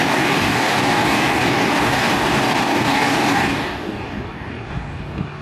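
Dryer blowers of an Istobal M1 rollover car wash running at full blast with a steady loud rush of air, then shutting off abruptly about three and a half seconds in, which marks the end of the drying stage; a low hum remains.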